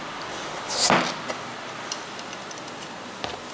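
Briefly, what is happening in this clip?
Chef's knife cutting through a raw peeled potato and knocking down onto a plastic cutting board.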